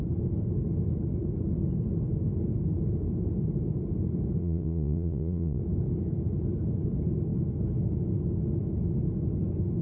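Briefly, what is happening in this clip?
Cabin noise inside a Boeing 737-800 climbing after takeoff: its CFM56-7B jet engines and the airflow make a steady low roar with a faint hum in it.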